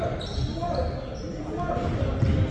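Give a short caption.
Basketball dribbled and bounced on a wooden gym floor during play, among the indistinct calls and chatter of players and spectators in a large gym.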